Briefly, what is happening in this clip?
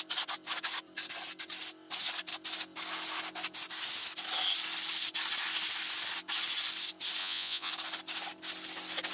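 Abrasive rubbing on an engine part, like sanding or scrubbing off old finish.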